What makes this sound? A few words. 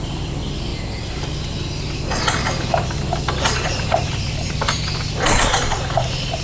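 motorcycle kick start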